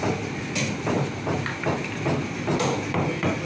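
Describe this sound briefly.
Meat cleaver chopping fresh lamb on a round wooden tree-trunk chopping block.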